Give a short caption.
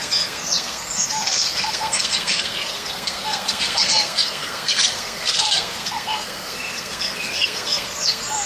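Maritacas (parakeets) calling in the wild: many short, high chirps in quick runs, with lower short calls repeating throughout, over a faint steady high tone.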